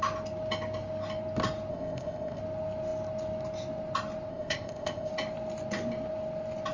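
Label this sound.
plate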